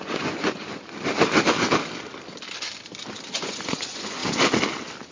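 Irregular crackling and rustling in short clusters, louder about a second in and again near the end.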